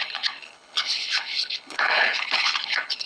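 Trading cards being handled: a few short rustling, scraping sounds of glossy cards sliding against each other and onto a mat, the loudest starting sharply about two seconds in.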